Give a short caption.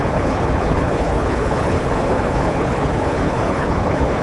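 Steady low rumble and rush of a Gulfstream G150 business jet's turbofan engines, heard inside the cockpit, with a faint hum underneath and an unchanging level.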